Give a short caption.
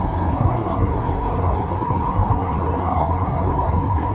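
Ui LRT UL000-series two-car light rail train running steadily through a tunnel, heard from inside the front car: a continuous rumble of wheels on rail with a steady high tone over it.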